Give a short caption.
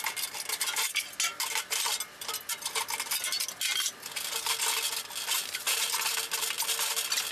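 Irregular metallic scraping, clicking and rattling as a steel tool-chest drawer and its slides are worked loose and pried.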